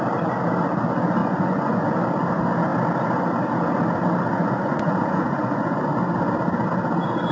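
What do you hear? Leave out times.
A steady, even hum-like noise.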